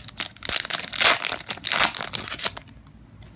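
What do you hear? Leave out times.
Foil trading-card booster pack wrappers being torn open and crinkled, in two long spells of crackling.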